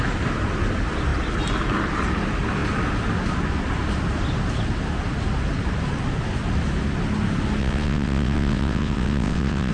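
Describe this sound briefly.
Urban street ambience: a steady wash of road traffic from passing cars and motorbikes.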